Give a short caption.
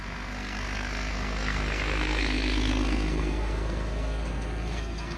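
Road vehicles passing over a steady low rumble.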